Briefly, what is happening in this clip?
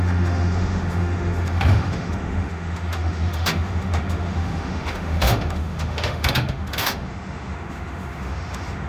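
A diesel truck engine idling steadily, with sharp metal clanks from the steel toolbox under a flatbed trailer as equipment is stowed.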